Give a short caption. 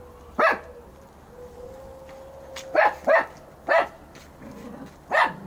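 Fox Terrier puppy barking: six short, sharp barks spaced irregularly.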